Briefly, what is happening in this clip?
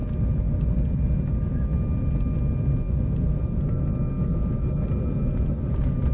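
Cabin noise of an Embraer regional jet rolling along the runway after touchdown: a steady low rumble, with an engine whine that slowly falls in pitch as the engines spool down. Scattered clicks and rattles sound through it.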